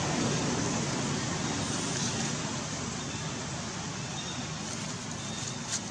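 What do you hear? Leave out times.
A steady low rumble with hiss, like distant road traffic, slowly fading away.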